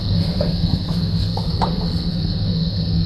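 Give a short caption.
Irregular small clicks and scrapes of a screwdriver turning and tightening the wire terminal screws on an electric water heater thermostat, over a steady low hum.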